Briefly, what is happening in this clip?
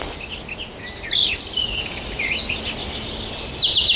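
Forest songbirds singing.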